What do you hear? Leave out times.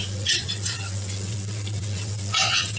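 Metal spoon scraping and stirring ground egusi (melon seed) as it fries in a large metal pot, turned so it won't stick to the bottom. The scrapes come in short strokes at irregular intervals, over a low sizzle and a steady low hum.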